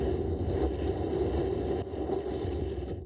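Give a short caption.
Muffled scraping and rumbling of a magnet-mounted GoPro in its waterproof housing as it is dragged underwater along a sandy, stony riverbed.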